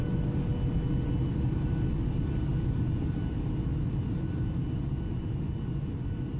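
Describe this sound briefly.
Jet airliner cabin noise in flight: a steady low rumble of the engines and airflow.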